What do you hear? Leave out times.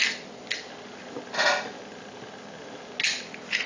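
Metal parts of an airgun field target's aluminium mechanism clicking and clacking as it is turned and worked by hand: irregular sharp clicks, sometimes several in quick succession, with short pauses between them.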